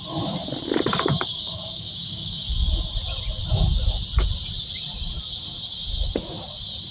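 Steady high-pitched drone of insects. There are faint low rumbles and two sharp clicks, about four and a half and six and a half seconds in.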